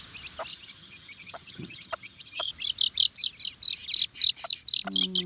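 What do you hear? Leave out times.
Young chicks peeping.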